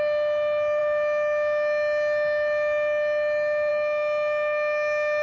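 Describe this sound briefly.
ASC OM-120 electromechanical outdoor warning siren sounding its Alert signal: one steady, unwavering tone held at full pitch.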